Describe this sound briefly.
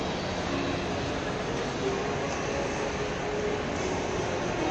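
Steady background hubbub of a busy shopping mall: indistinct crowd chatter over a constant wash of noise, with no single sound standing out.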